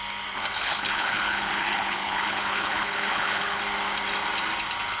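Electric motor of a Davey PowerChief PC105 pump running unloaded, with its impeller and pump housing removed, giving a steady hum and whir. It runs fine, with a bit of vibration.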